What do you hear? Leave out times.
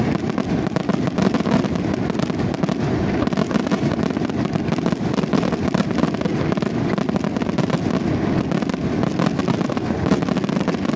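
Aerial fireworks display: a dense, continuous barrage of shell bursts, rapid bangs and crackling with no pauses.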